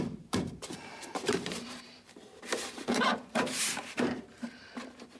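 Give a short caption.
Hands fitting a battery and its plastic cover into a snowmobile's battery compartment: scattered clicks, knocks and rubbing of plastic and metal.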